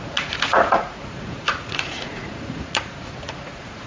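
Kapton tape being pulled and pressed around two cylindrical 18650 cells: a few light clicks and ticks, with a short crinkling cluster about a second in.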